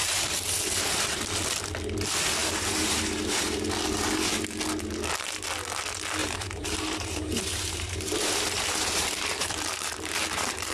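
Clear plastic shopping bag and plastic-wrapped yarn packs crinkling as they are handled and turned over, in quick irregular rustles throughout.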